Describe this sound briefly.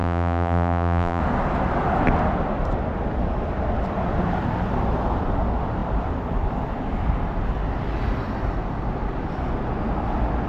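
Road traffic on a main city road.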